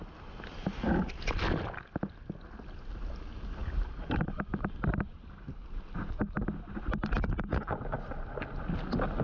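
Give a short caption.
Broken surf rushing and splashing around a stand-up paddleboard and a camera close to the water, with many sharp splashes and knocks, over a low rumble of strong wind on the microphone.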